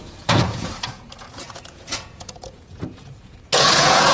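A beverage cart's cooler being opened: a clunk of the lid or door about half a second in and small handling sounds, then, near the end, a loud rattle of ice in the cooler lasting about a second.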